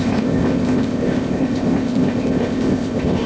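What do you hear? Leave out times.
Steady rumble and clatter of a moving freight train, heard from on board an open-sided freight car.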